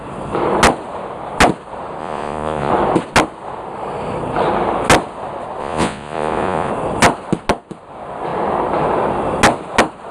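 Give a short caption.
Consumer firework cakes firing one after another.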